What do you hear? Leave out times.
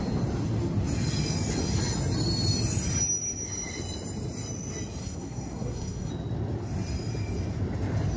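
CSX intermodal freight train's double-stack well cars and trailer-carrying spine cars rolling past with a steady rumble of steel wheels on the rails.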